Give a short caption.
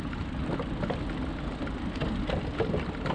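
Bicycle riding with wind rumbling on a handlebar-mounted camera and tyre noise.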